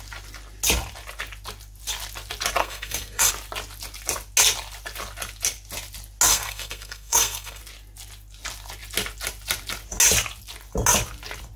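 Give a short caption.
Fork clinking and scraping against a stainless steel bowl while mixing ground beef with eggs and salt.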